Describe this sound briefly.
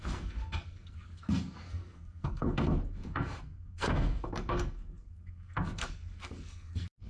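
Irregular knocks and clunks of boxing panels and fittings being handled and put back in a duct behind toilets, some loud, over a steady low hum.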